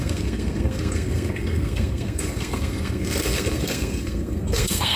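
Gulps of water being drunk from a plastic water bottle, with a couple of short sharp noises near the end.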